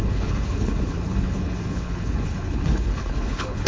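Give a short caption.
Diesel engine of a 1985 Blue Bird Wanderlodge motor coach running steadily while driving, heard from the driver's seat as a low rumble with road noise; it sounds like a bulldozer.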